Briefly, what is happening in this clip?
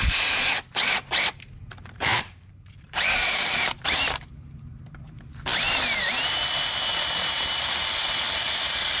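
Cordless drill with a twist bit boring through a black plastic speaker mount: the motor whines in a string of short trigger pulls.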